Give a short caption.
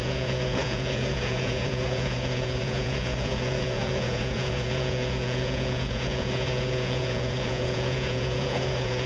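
Ferrari 458 Italia GT2 race car's V8 engine running at a steady warm-up idle, an even drone that holds one pitch without revving.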